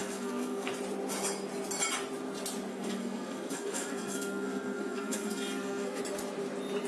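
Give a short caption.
Irregular metal clinks and rattles as screws and the parts of a steel printer stand are handled and fitted together, over a steady low hum.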